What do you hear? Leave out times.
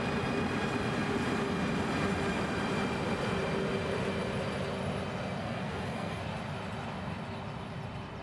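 DB Class 151 electric locomotive running light past at close range: wheels rumbling on the rails under a steady hum.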